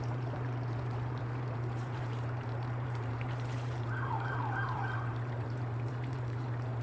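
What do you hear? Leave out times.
Steady trickling, splashing pool water over a constant low hum, with a few sharp splashes as a dog snaps at and dips its head into the water.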